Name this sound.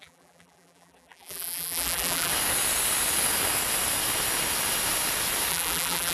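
power drill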